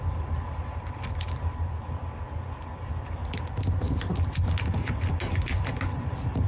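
Small taps and crackles of fingers pressing a vinyl decal onto a resin domino and peeling the clear transfer tape back off it. A few clicks at first, then a quieter spell, then a dense run of crackling clicks from about three seconds in.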